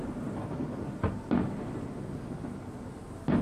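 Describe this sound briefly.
Fireworks display.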